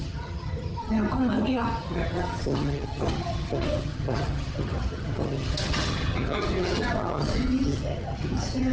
aufnahme im foyer des bades
project: : resonanzen - neanderland - social ambiences/ listen to the people - in & outdoor nearfield recordings
hallenbad am lavalplatz, 21 April, 17:45